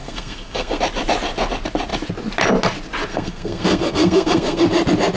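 A metal file rasping back and forth over a carved kimekomi doll body of pressed paulownia sawdust, in quick repeated strokes of about four a second, with one louder scrape near the middle.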